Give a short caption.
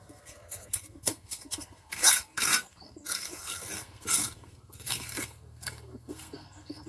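Steel brick trowel tapping and scraping on bricks and wet mortar as bricks are laid and set in place: quick runs of sharp metallic taps and clinks, with scraping between them.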